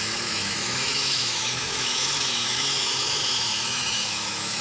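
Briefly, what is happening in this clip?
John Deere light super stock pulling tractor's engine running hard at high revs under full load during a pull, its pitch wavering slightly, with a high, steady whistle over it.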